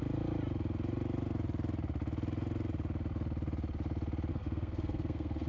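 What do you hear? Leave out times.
ATC three-wheeler's engine running steadily at low speed.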